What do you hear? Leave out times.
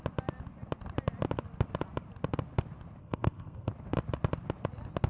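Fireworks display.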